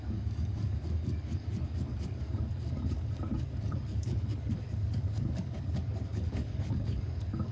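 Kitchen knife scraping the scales off a kasago (Japanese scorpionfish) on a wooden cutting board: a run of quick, irregular scratchy strokes. A steady low hum sits underneath.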